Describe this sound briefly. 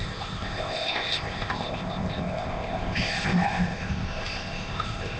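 Bicycle riding on a wet road: the tyres hiss through the water and the freewheel ratchet ticks, over a steady low rumble.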